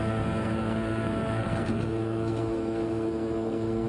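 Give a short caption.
Motor of a radio-controlled scale Tiger Moth model biplane running steadily in flight, heard from on board over a haze of wind and airframe noise.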